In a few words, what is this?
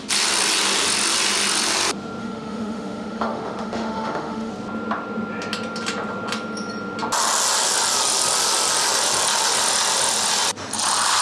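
cordless ratchet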